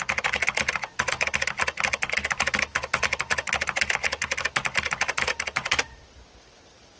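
Rapid keyboard typing, a quick run of many keystrokes a second that stops suddenly about six seconds in.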